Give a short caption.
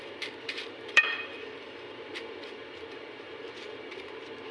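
A spatula stirring chicken and crisp fried bread pieces in a glass bowl: scattered scrapes and clicks against the glass.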